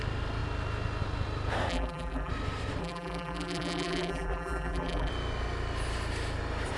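Sport motorcycle's engine running steadily while riding, under a constant low wind rumble on the microphone.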